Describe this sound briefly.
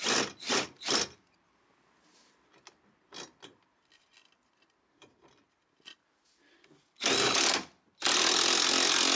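Cordless power driver with a socket winding a caravan corner steady.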